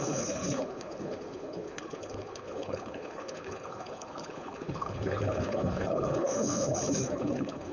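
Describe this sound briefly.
Scuba regulator breathing heard underwater.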